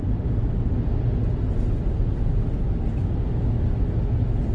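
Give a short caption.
Steady road and engine noise of a Suzuki Hustler heard from inside the cabin while it cruises on an expressway. The car starts out in a tunnel.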